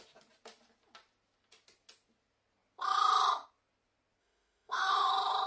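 Pet carrion crow giving two loud caws, each about three-quarters of a second long and about two seconds apart. Before them comes a scatter of light clicks and taps.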